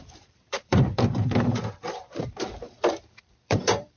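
A series of knocks and thuds on a small aluminum jon boat as someone moves about on board and gear shifts; the loudest comes about a second in with a short low rumble after it, and several lighter knocks follow.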